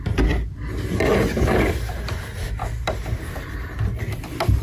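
Hands handling a plastic LEGO model car: a few light knocks and clicks of bricks, with some rubbing. The loudest knock comes about a second in.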